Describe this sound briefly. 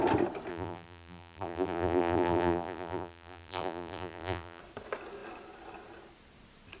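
Electric sewing machine doing free-motion quilting stitches through a quilt sandwich, running in bursts.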